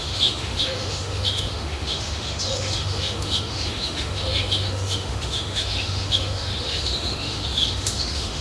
Soundscapes > Nature
Birds breeze bagpipe 08/14/2022
Birds breeze bagpipe
birds, breeze, farm